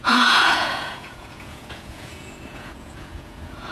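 A woman's single loud, breathy exasperated sigh, starting about a quarter second in and fading within a second.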